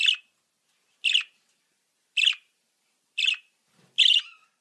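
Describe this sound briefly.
Budgerigars calling.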